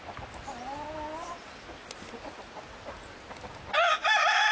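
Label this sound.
rooster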